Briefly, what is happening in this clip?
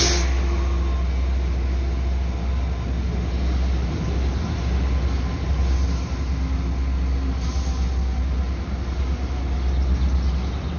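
Long Island Rail Road DM30AC diesel locomotive 508 pulling into a station with its bilevel coaches.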